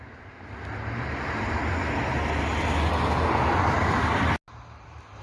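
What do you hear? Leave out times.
Outdoor road-traffic noise.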